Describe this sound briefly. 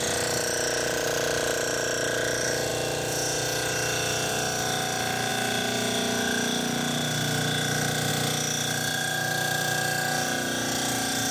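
Surfacing machine's rotating cutter head decking a cast-iron small block Chevy engine block, a steady machining noise with sustained whining tones.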